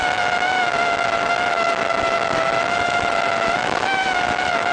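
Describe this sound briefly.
Motors and propellers of a mini FPV quadcopter built on a FlexRC Owl frame, giving a steady high whine whose pitch rises and dips slightly as the throttle changes.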